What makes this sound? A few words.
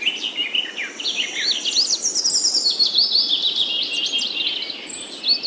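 songbird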